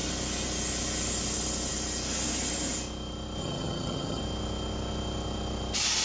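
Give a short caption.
Compressed air hissing from a pneumatic tire changer.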